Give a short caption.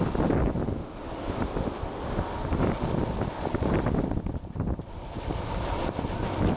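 Wind buffeting the microphone of a camera carried on a moving longboard, over the rough rumble of wheels rolling on asphalt, rising and falling in gusts.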